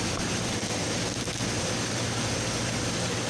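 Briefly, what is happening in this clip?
Steady room hiss with a low hum, and a few small clicks from handling the plastic chemical light stick and fitting it onto a fishing rod tip.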